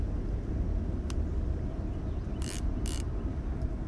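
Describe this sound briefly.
Steady low rumble on the head-mounted camera's microphone.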